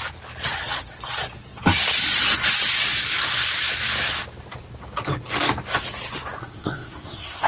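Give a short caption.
A crumpled paper towel rubbed in brisk strokes over a sheet of paper to smooth it flat, making a scratchy hiss in several stretches.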